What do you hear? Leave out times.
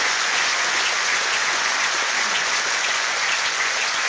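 Audience applauding in a large concert hall.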